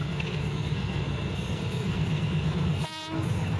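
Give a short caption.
Alsthom diesel locomotive hauling a rapid train as it approaches and passes.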